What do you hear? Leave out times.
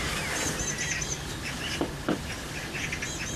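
Birds calling in the garden: high, thin chirps repeated in short runs of three or four, some lower wavering calls, and a couple of brief harsh, noisy calls, with a few sharp clicks.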